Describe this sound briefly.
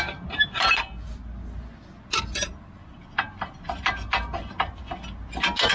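Brake pads and caliper parts of a car's front disc brake being worked loose and pulled out by hand: irregular sharp metal clicks and clinks, some ringing briefly. The pads are worn and being removed for replacement.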